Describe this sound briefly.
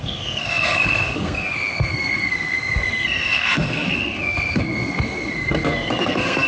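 Fireworks display: rapid bangs and crackling of bursting shells and fountains.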